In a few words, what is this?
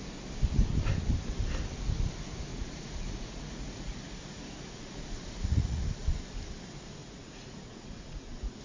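dog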